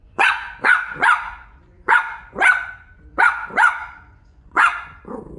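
Small dog barking in short, sharp, high yaps, about nine in all, mostly in quick pairs.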